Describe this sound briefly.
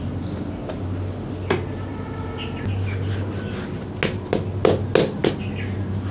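Small birds chirping in short calls.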